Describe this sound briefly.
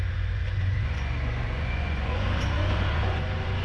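Honda Pioneer 1000-5 side-by-side driving over sand dunes, its parallel-twin engine running steadily under load with a deep drone and a wavering whine above it, heard from inside the open cab.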